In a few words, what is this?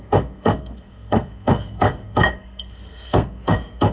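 hammer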